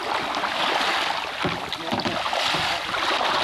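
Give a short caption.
Kayak paddles dipping and splashing in river water, a rushing, splashy hiss that surges and falls unevenly with the strokes.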